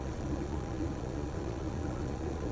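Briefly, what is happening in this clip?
Steady aquarium equipment noise: water moving through filtration, over a constant low hum.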